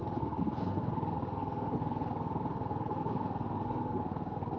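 Small engine of a slow-moving vehicle running steadily close by, a rapid, even beat.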